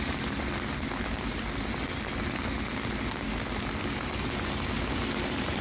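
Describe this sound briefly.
Heavy rain falling steadily.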